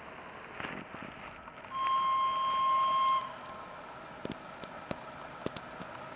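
ChS7 electric locomotive sounding one steady, high-pitched blast of its warning horn, about a second and a half long, as it approaches. The train's faint steady hum runs underneath, with a few sharp clicks after the blast.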